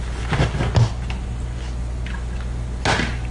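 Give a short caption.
Oysters being shaken in fish-fry breading inside a lidded plastic breading container with a strainer insert.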